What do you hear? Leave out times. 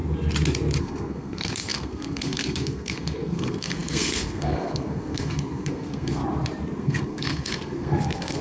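Plastic 3x3 Rubik's cube being turned by hand, layer after layer: a fast, irregular run of clicks and clacks.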